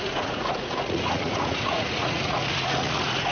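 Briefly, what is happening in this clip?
A motor vehicle engine running steadily and growing slightly louder.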